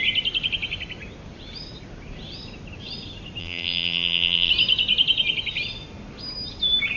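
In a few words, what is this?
songbird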